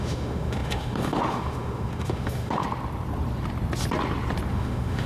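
Tennis rally: a ball struck back and forth by rackets, with sharp hits about every second and a half, four in all, some with a brief ring of the strings.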